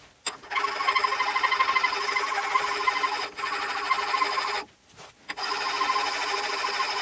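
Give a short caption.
Hand file worked over a metal part held in a vise.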